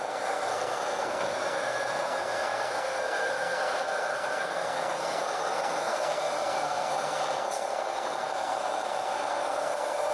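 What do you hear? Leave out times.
Detroit Diesel Series 60 engine of an MCI D4500 coach bus running steadily under way, heard from inside the bus. A high whine rises and falls several times over the engine, and a few faint clicks come through. The recording has been processed to strip out passengers' talk, which gives it an odd, filtered sound.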